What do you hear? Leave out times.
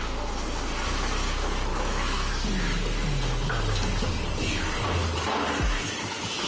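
Handheld grooming-tub shower head spraying water onto a poodle's soapy coat while it is rinsed.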